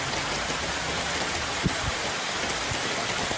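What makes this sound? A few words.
rain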